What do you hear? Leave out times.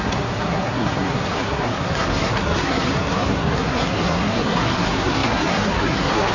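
Ocean surf: waves breaking and foam washing in around the shallows, a loud steady rush that swells and eases as sets come in. Wind rumbles on the microphone underneath.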